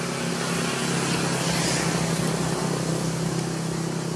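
A steady low mechanical hum with an even hiss over it, swelling a little about two seconds in.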